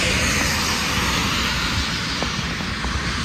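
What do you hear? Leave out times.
Road traffic: cars passing one after another, each a swell of tyre and engine noise that rises and fades.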